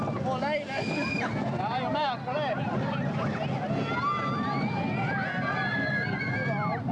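High-pitched voices calling out and shrieking, some held and wavering, over a steady low rumble of a moving amusement-park ride car.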